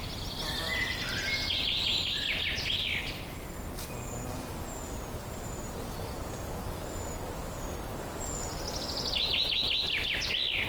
Bonaforth, Höllegrundsbach Deutschland - Höllegrundsbach 02 no water during summer
recording in the dry creek bed of the Höllegrundsbach. There is no water during summer or like now hot spring.